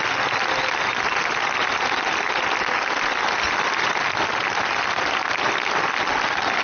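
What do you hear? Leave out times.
A crowd of tens of thousands applauding steadily: a dense, even wash of clapping that neither builds nor dies away.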